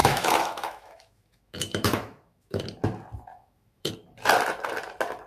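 Crushed ice spooned into a ceramic mug, crunching and clinking against the cup in about four short bursts with pauses between them.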